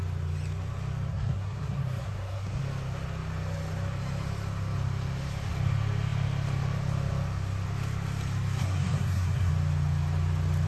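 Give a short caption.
Polaris RZR 900 side-by-side's twin-cylinder engine running at low revs as it crawls up a rutted trail, its low note shifting slightly and growing louder as it comes closer.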